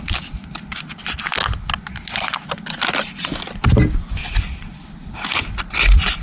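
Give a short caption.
Camp food preparation at a stainless steel pot.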